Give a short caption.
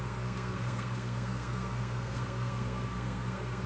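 Steady low electrical or mechanical hum without a break.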